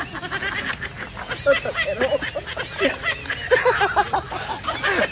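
Men laughing hard and helplessly, in many short, breathless, squeaky bursts that come unevenly.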